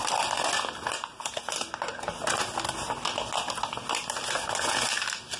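A sheet of paper crinkling and rustling in a run of irregular crackles as it is pressed and rubbed against the lips to wipe off lipstick.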